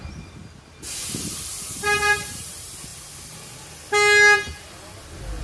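A vehicle horn honks twice, about two seconds apart, the second toot louder and a little longer, over a steady hiss of street noise.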